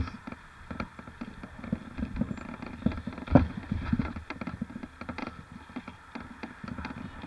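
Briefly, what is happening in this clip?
Mountain bike rattling over rough ground: irregular knocks and clatter.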